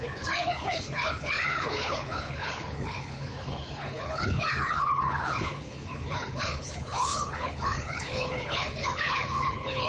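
Children's voices at play: many overlapping high-pitched shouts and calls, with a steady low hum underneath.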